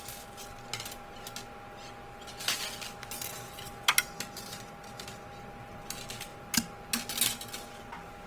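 20-gauge half-round sterling silver wire being coiled by hand around square silver wire: faint scattered scraping rustles and small metallic clicks as the wire is pulled through and around, with a few sharper clicks.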